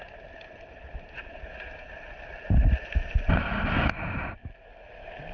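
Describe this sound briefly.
Muffled underwater sound of the sea heard through an action camera's waterproof housing: a steady hiss and hum.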